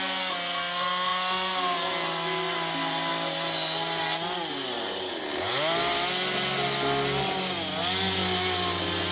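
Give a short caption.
Chainsaw with a Stihl bar cutting into soft western red cedar, its engine speed swinging up and down as the throttle is worked.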